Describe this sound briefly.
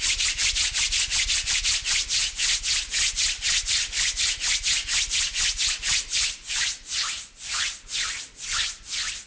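Fast hand sounds right up against a condenser microphone.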